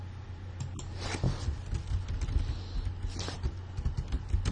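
Typing on a computer keyboard: a run of irregular light key clicks.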